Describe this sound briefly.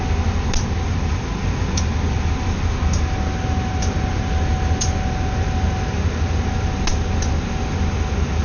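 Steady low mechanical rumble of locomotive diesel refuelling, with a hose nozzle delivering fuel into the tank, and scattered sharp metallic clicks.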